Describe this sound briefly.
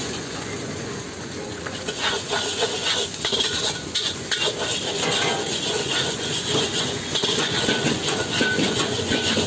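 Metal spatula scraping and clanking against a large iron wok as egg fried rice is stir-fried.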